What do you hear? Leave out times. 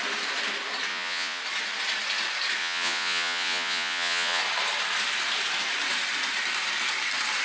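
A model train running around the layout.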